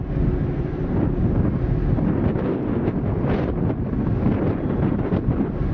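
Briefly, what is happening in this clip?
Wind buffeting the microphone on the open deck of a ship under way, over the steady low hum of the ship's engines.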